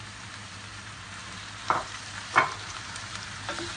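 Cubed beef sizzling in hot oil in a frying pan with sautéed onions and garlic, just added and being stirred with a wooden spoon. Two sharp knocks come about two seconds in.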